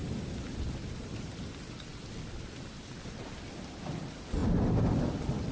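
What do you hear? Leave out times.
Steady rain with four peals of thunder. Each peal starts with a sharp crack and rolls off into a long, low rumble.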